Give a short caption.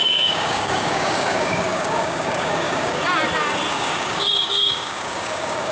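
Vehicle horns on a busy street beep in short blasts several times.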